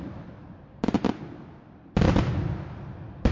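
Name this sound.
fireworks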